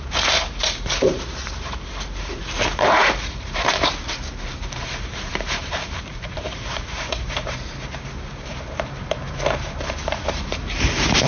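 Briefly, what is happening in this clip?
Intermittent rustling of a Paul & Shark bomber jacket's shell and lining as it is handled, with the zip of its inner pocket worked.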